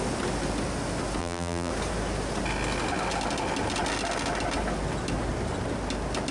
chapelle bethleem ile de la réunion
forêt de bambou gros plan
Reunion, 28 July 2010, 16:53